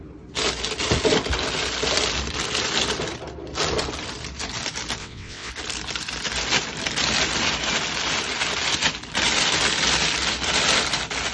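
Clear plastic packaging bag crinkling and rustling as it is pulled off by hand, starting about half a second in, with a few short pauses.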